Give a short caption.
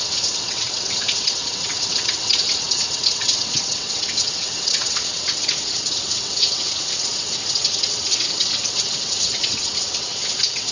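Water from a garden hose spray nozzle hitting the lid and front of a gas grill: a steady spraying hiss with the patter of drops running off the metal.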